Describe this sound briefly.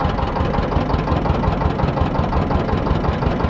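Sugarcane crushing machine running steadily, its drive engine going with a rapid, even knock.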